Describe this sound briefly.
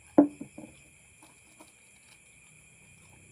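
Insects trilling steadily at several high pitches.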